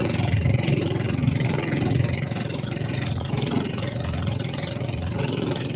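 Engine of a motorized outrigger boat running steadily at cruising speed, a constant pulsing hum, with water splashing and rushing past the outrigger float.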